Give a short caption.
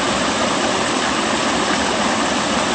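A small waterfall in a mountain stream, pouring over rock ledges into a pool: a steady, unbroken rush of water.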